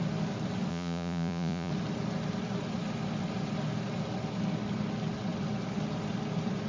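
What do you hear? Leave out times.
A steady motor hum from a kitchen exhaust fan.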